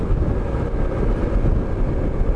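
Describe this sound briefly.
Steady, loud rush of wind and road noise buffeting the microphone on a moving Honda ADV 160 scooter.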